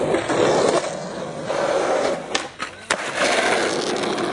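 Skateboard wheels rolling over a concrete skatepark surface, the noise swelling and fading as the board speeds up and slows. Two sharp clacks come a little under two and a half seconds in, about half a second apart.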